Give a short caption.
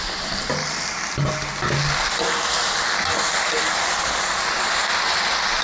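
Marinated beef sizzling as it hits a hot wok of sautéed garlic and onion, stirred with a metal spatula that knocks and scrapes against the pan now and then.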